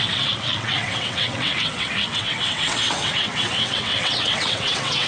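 Insects chirping in a fast, even pulse of about five chirps a second, over a steady high-pitched whine.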